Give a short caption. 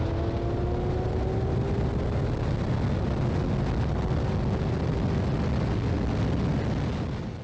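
2023 Porsche 911 GT3 RS's 4.0-litre naturally aspirated flat-six at full throttle, its pitch climbing through the gears with a sharp drop at each upshift of the seven-speed dual-clutch gearbox.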